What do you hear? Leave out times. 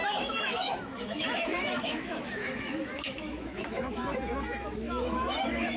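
Overlapping voices of spectators and young players chattering and calling out around an outdoor field hockey game.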